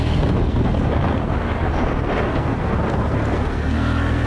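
Four-wheeler (ATV) engine running steadily while riding, with wind buffeting the microphone.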